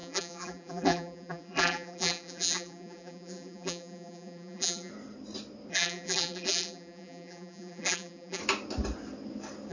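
Irregular metallic clinks and taps of a screwdriver working at the garbage disposal's mounting ring under a stainless steel sink, prying the retaining ring loose.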